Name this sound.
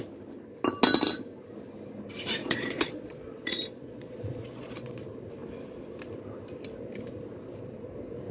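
hammer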